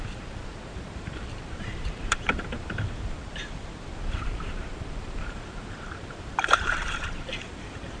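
Water sloshing and splashing at the side of a small boat as a hooked baby tarpon is handled at the surface, with a few sharp splashes, the loudest about six and a half seconds in, over a steady low rumble.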